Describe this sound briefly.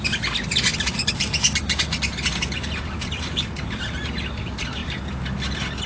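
Budgerigars chirping and chattering in an aviary.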